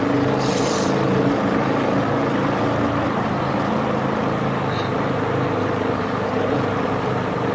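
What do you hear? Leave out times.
Motorcycle engine running at a steady speed under a loud rush of wind and road noise.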